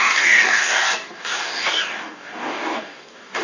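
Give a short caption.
Lie-Nielsen No. 7 jointer plane taking shavings off the edge of a padauk board.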